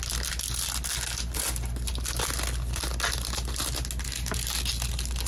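Foil trading-card pack wrappers crinkling and tearing as packs are opened and handled, a dense run of small crackles.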